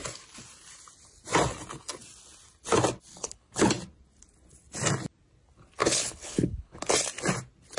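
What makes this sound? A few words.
slime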